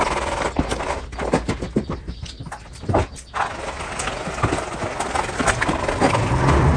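A plaster-caked wooden profile template being pushed and scraped along a casting bench over wet plaster, with irregular knocks and clacks. The loudest knock comes a little over two and a half seconds in.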